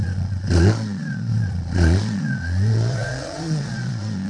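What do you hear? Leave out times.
TVS Radeon's 110cc single-cylinder four-stroke engine heard at the exhaust silencer. It idles steadily.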